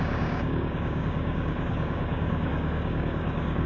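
Piper Super Cub's engine running steadily on the ground with the propeller turning, a constant low drone. A hiss over it cuts off just over half a second in.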